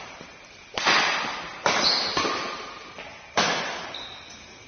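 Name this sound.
badminton racket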